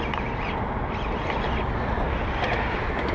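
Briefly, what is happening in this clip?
Steady wind noise buffeting the microphone on an open boat on the water.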